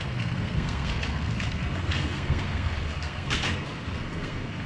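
Hail and rain falling steadily, a constant hiss with scattered sharp ticks of hailstones striking; the loudest cluster of strikes comes about three and a half seconds in.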